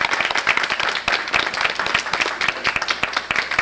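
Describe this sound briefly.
Audience applauding, with many hands clapping at once.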